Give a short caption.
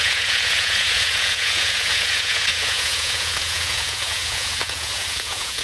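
Hot oil sizzling in a wok as chopped garlic and chili fry in it, with a metal spatula ticking against the pan now and then.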